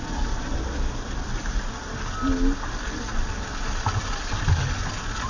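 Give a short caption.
Water from a hose jetting onto an elephant's back and splashing down onto wet paving: a steady gushing hiss.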